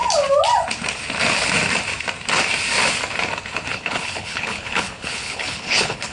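Labrador tearing and chewing at a paper-wrapped present: irregular crinkling and ripping of the wrapping paper. Just after the start there is a brief pitched sound that dips and then rises in pitch.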